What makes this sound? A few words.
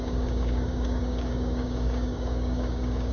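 hum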